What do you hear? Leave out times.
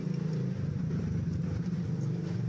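An engine running steadily, a continuous low drone, with faint voices underneath.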